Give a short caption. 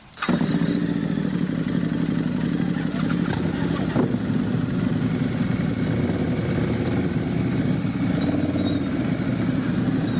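Hero Pleasure scooter's single-cylinder engine running while riding, heard loud and close.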